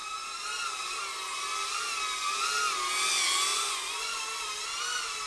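Shendrones Squirt HD ducted FPV quadcopter's motors and propellers whining in flight, the pitch wavering up and down with throttle. It grows loudest about three and a half seconds in as the drone flies close past, then eases slightly.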